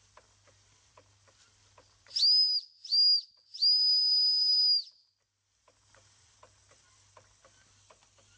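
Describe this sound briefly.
Schoenner toy live steam engine running with a faint steady ticking of its working parts.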